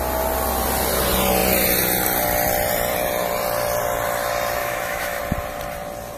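A vehicle driving past on the road, its engine and tyre noise swelling to a peak about a second in and then fading away. A short knock about five seconds in.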